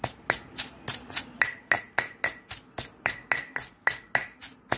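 Stone pestle pounding shredded herbs in a stone mortar: a steady rhythm of about three to four knocks a second, several with a short ringing note.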